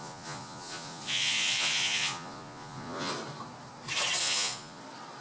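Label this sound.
magpie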